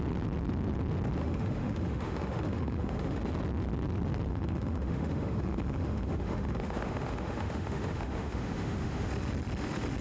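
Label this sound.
aircraft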